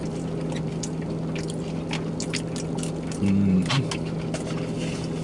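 Eating in a car cabin: a plastic fork clicking and scraping in a plastic bowl, and chewing, over the car's steady hum. A short hummed voice sound comes about three and a half seconds in.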